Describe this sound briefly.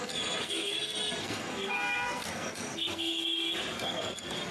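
Busy outdoor market din, with frequent short, steady-pitched vehicle horn toots scattered throughout over a constant background of voices and traffic.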